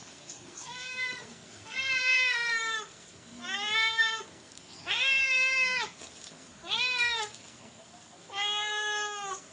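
Domestic cat meowing repeatedly: seven drawn-out meows about one and a half seconds apart, each rising then falling in pitch, the first one fainter.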